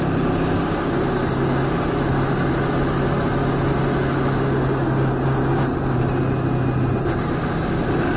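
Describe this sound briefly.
CFMOTO 650MT motorcycle's parallel-twin engine running steadily under way, its note shifting slightly through the bends. Heavy wind and road noise sit over it, picked up by a camera mounted on the bike.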